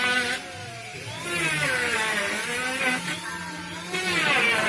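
Electric hand planer shaving a suren wood board, its motor whine dipping and rising in pitch as the blades bite and free up. Louder cutting passes come about one and a half seconds in and again about four seconds in, with the planer running lighter in between.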